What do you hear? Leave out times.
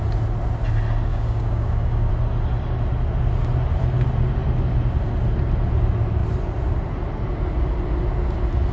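A car running, heard from inside the cabin as a steady low rumble.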